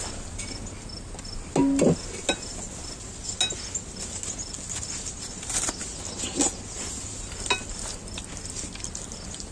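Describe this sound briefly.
Insects chirping steadily in a high, regular pulse, with scattered light clicks and taps of crockery and spoons during a meal.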